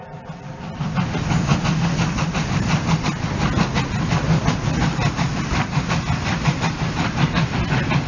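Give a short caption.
Victorian Railways J-class steam locomotive J549 and its train of goods wagons and wooden carriages passing at speed, the engine working and the wheels running steadily.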